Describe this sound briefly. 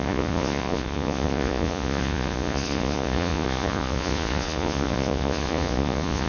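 Durango & Silverton narrow-gauge train running along the track: a steady rumble of wheels on the rails with a clickety-clack of the wheels over rail joints.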